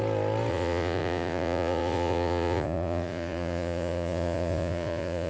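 A 52 cc two-stroke Kisan Power brush cutter engine running steadily while it drives a tiller-blade attachment through soil. Its note wavers slightly up and down.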